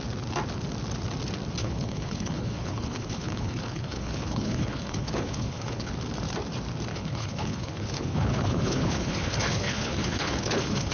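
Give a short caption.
A car fire burning with steady crackling.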